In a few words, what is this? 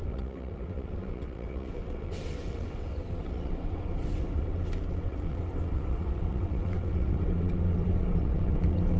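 road traffic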